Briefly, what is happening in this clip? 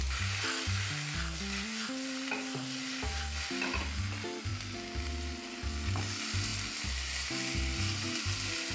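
Chopped onion, celery and carrot sizzling and being stir-fried in hot oil and rendered beef fat in a non-stick frying pan. The sizzle rises as the vegetables hit the pan and holds steady while they are stirred.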